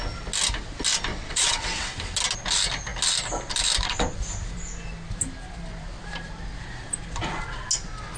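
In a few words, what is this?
ratchet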